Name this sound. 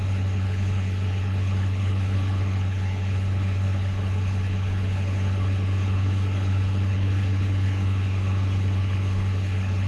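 car engine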